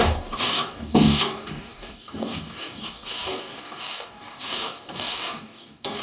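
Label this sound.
trowel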